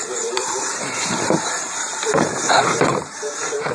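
Hand-crank apple peeler being turned slowly and unevenly, giving irregular sharp clicks and knocks from the crank and gear mechanism, about five in all.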